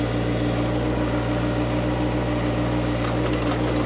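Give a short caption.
John Deere 1025R compact tractor's three-cylinder diesel running steadily at a constant pitch while working the backhoe's hydraulics to dig out a tree root, with a few faint knocks.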